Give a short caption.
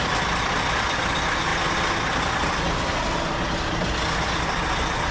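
Heavy goods lorry's diesel engine running steadily at low speed as the truck is manoeuvred into a parking space.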